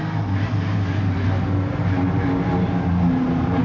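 Škoda Fabia Rally2 rally car's engine running at low revs as the car drives slowly. It sounds uneven at first, then holds a steady note.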